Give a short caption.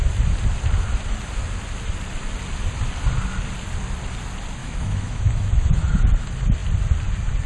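Wind buffeting the microphone in uneven low rumbles over a steady hiss.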